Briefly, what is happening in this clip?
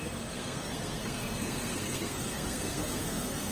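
Plastic hose extrusion line running: a steady whir and hiss of its electric motors and machinery.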